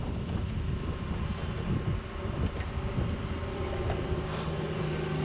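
Cat 304 mini excavator's diesel engine running under load, with its hydraulics working as the bucket digs into the trench. A steadier droning tone sets in near the end.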